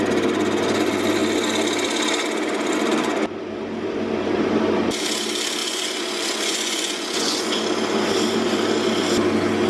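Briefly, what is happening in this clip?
Wood lathe running with a steady motor hum while a flat scraper cuts the spinning wooden blank, in several short edited takes.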